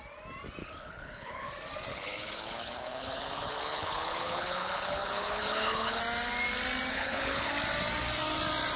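SAB Goblin Black Thunder 700-class electric RC helicopter spooling up. The whine of its Scorpion brushless motor climbs steadily in pitch over about eight seconds and then holds, over the rush of the spinning main and tail rotors.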